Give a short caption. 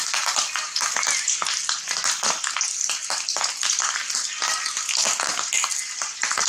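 Rain falling on broad leaves.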